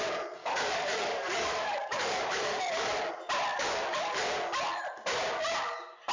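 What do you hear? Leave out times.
Several dogs howling together in a wavering chorus, a yellow Labrador retriever among them.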